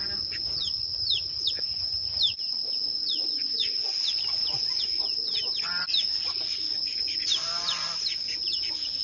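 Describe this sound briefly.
Farmyard poultry calling: many short falling peeps from young birds.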